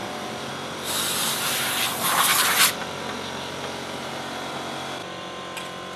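Mechanics working on a speedway bike: a harsh rushing, rasping noise for about two seconds, loudest near its end, over a steady background hum.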